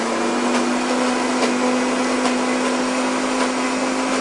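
iTAZZO e-processor countertop blender running at high speed, blending a wet paste of dried chillies and spices with water. Its motor hum holds steady, creeping slightly higher in pitch.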